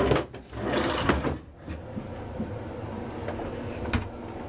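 A wooden vanity drawer sliding with a rattle, twice in quick succession. About two seconds in, a steady whirring noise sets in, with a single sharp click near the end.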